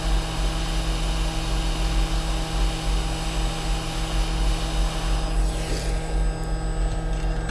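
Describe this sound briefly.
Hot air rework station blowing a steady stream of hot air over the solder joints of a replacement logic-board connector, reflowing them.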